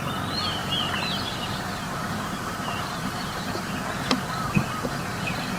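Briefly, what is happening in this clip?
Birds giving many short, high chirps over a steady outdoor background hiss.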